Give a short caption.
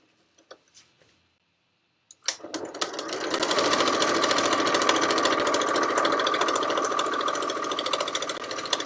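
Janome electric sewing machine stitching steadily, with a steady motor whine.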